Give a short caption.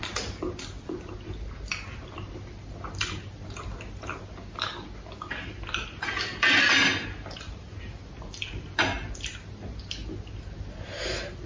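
Close-miked eating: chewing and wet mouth sounds with many small, crisp clicks and crackles as fried puri and aloo kachori are torn by hand and bitten.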